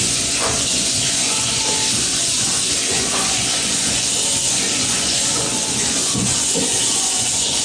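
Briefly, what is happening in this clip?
Tap running steadily into a sink: an even rush of water, with a few faint knocks.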